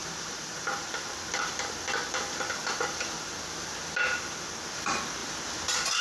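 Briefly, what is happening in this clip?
Kitchen clatter: dishes and utensils clinking and knocking in scattered, irregular strikes.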